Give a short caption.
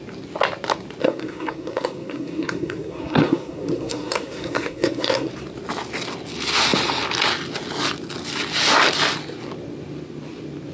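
Wet hands working a bar of soap and a sponge in thick lather: squelching and crackling foam with small clicks.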